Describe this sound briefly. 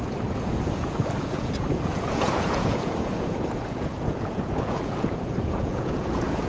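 Wind buffeting the microphone over the wash of choppy river water, swelling in gusts.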